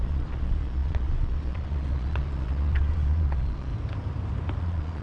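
Steady low rumble of passing road traffic, with scattered light clicks over it.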